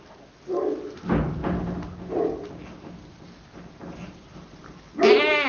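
Goats calling: short, soft, low calls about a half and two seconds in, then a loud bleat near the end that rises and falls in pitch.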